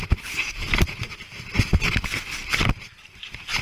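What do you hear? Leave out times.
Wind rumbling on a handheld action camera's microphone, with many irregular knocks and thumps as the camera is handled and carried, and indistinct voices.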